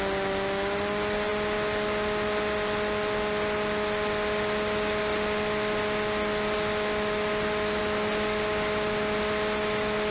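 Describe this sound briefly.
RCTimer 5010 630KV brushless motor on 4S spinning the delta wing's propeller in cruise: a steady whine with several overtones over a rushing air hiss on the onboard camera's microphone.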